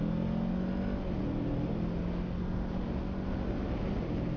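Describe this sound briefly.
Kawasaki Ninja 650 parallel-twin engine running under way at highway speed.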